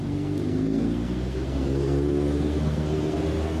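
Low engine hum of a motor vehicle running nearby. It swells a little towards the middle and eases off again.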